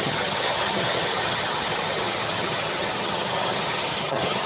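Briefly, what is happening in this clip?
Water hissing into steam in a hot cast iron pan as oyster mushrooms are pressed down in it without oil.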